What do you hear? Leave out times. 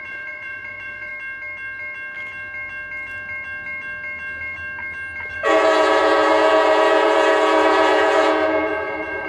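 Diesel freight locomotive's air horn blowing for a grade crossing as the train approaches.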